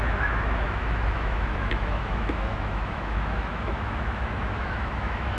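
Steady outdoor background rumble and hiss, heaviest in the low end, with a couple of faint clicks a little after one and a half seconds in.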